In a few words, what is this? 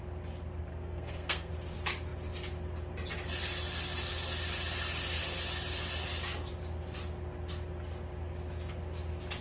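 hiss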